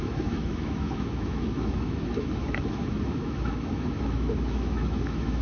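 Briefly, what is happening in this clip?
Primus commercial washing machine running mid-cycle: a steady low rumble with a few faint clicks.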